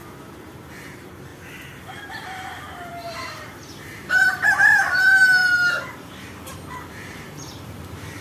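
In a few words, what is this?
rooster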